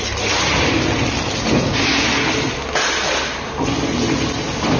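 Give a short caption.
Plastic wrapping film crinkling and rustling in irregular bursts as a packed stack of plastic cups is handled, over a steady low machine hum.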